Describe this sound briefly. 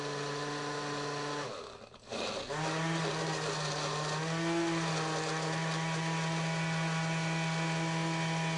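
Countertop blender motor running steadily as it blends ice and drink mix into a slush.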